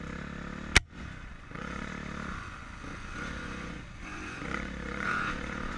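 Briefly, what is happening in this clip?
KTM 400 MXC single-cylinder four-stroke dirt bike engine running under load on a trail ride, its pitch rising and falling as the throttle is opened and closed, over the clatter of the bike on rough ground. Several sharp knocks cut through.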